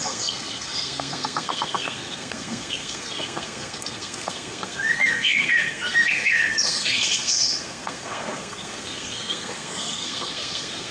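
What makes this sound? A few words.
bird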